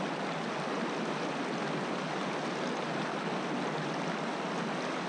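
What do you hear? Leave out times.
Shallow mountain river rushing steadily over rocks in a riffle: a continuous, even rush of water.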